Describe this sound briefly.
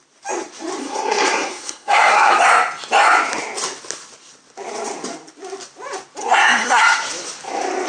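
Month-old Bichon Frise puppies yapping in short barks as they play.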